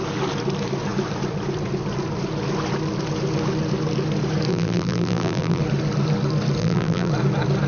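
A motor running steadily, with the sound of moving, pouring water.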